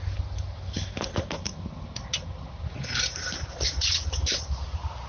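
Light handling noise: a quick run of three sharp clicks about a second in, then scattered small ticks and soft rustles over a low rumble.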